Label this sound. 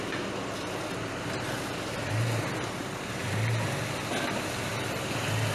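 jeep engine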